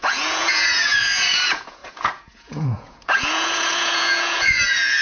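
Battery-powered circular saw cutting through a green bamboo pole in two runs. The motor spins up and cuts for about a second and a half, stops, then starts again and cuts for about two seconds more.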